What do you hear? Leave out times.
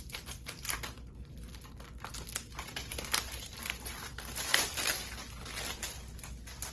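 Plastic shrink wrap crinkling and tearing as it is pulled off a Blu-ray case, in a run of irregular crackles with a few sharper rips.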